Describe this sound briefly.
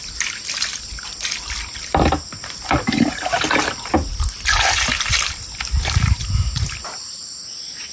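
Crickets chirping steadily, with water pouring and trickling and scattered knocks and clicks of things being handled.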